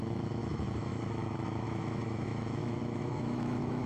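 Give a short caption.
Motorcycle engine heard from the rider's seat, pulling away and cruising through traffic, its pitch rising and falling with the throttle.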